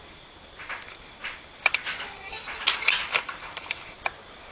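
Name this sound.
air rifle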